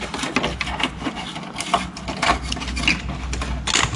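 Irregular light clicks and taps, scattered through the whole stretch, over a low steady hum.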